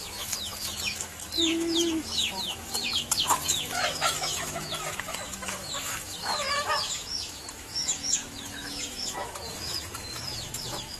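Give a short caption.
Birds chirping around a farmyard: many short, quick, falling chirps that keep coming.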